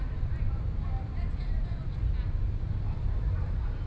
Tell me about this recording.
Evening in the park, Binaural recordings, Zoom H4n+ Soundman OKM II